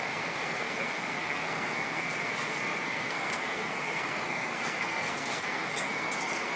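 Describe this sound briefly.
Steady cabin noise of a Boeing 777-300ER airliner in flight: an even rush of air and engine noise that does not change.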